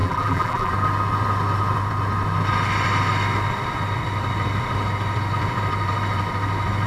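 Drill press motor running steadily with a constant whine and hum, with a brief rise in hiss about three seconds in.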